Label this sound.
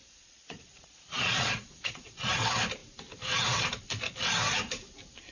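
chain file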